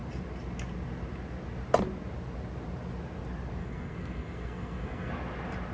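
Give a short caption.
Small metallic clicks and ticks of a precision screwdriver handling and driving tiny screws into a camera's rangefinder assembly.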